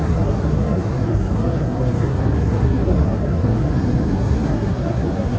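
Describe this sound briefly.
Caribbean surf breaking on the shore, a steady loud rush of waves, with wind rumbling on the microphone.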